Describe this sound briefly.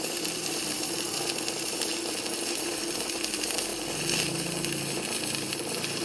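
Stick welding with an Arc200 arc welder: a 2.6 mm electrode burning at about 90 amps, making a steady crackling sizzle.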